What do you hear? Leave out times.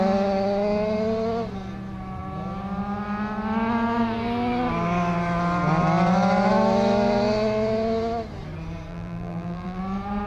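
Quarter-scale RC sprint cars racing on an oval, their small engines rising in pitch along the straights and dropping off into the turns, lap after lap, with several cars overlapping.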